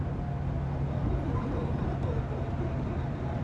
wugu, New Taipei City - Engineering Construction